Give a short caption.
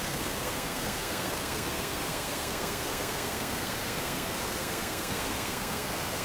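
Steady, unchanging hiss of even noise, with no other sounds standing out.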